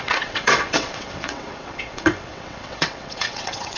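Several sharp clicks and knocks from a plastic water pitcher and a spoon being handled at a stainless steel cup, the loudest a little under a second in, then water faintly starting to pour into the cup near the end.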